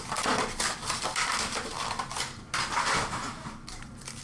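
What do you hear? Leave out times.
Upper Deck hockey card packs and their box wrapping being torn open and handled.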